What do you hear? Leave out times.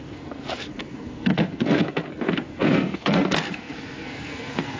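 Hard plastic toy parts knocking and clattering together as they are handled.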